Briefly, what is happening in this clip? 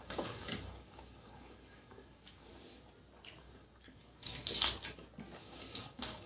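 Bare hands mixing rice and egg curry on stainless steel plates, fingers scraping and tapping the metal, with eating noises. The sounds come and go.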